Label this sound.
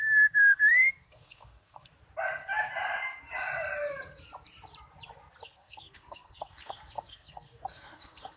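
rooster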